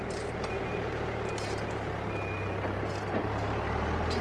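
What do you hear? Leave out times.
Hidromek HMK 102S backhoe loader's diesel engine running under load while its reversing alarm beeps steadily in two long stretches.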